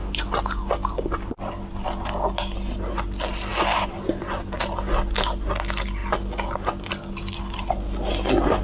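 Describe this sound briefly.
Soft, fluffy shaved ice being bitten and chewed into a close clip-on microphone: a continuous run of crunching. The crunching is denser at some moments than at others.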